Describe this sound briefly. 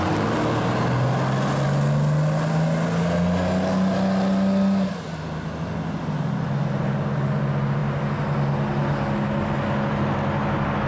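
A 1996 Pierce Dash fire engine responding under siren.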